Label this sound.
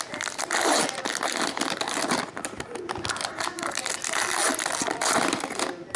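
card pack wrapper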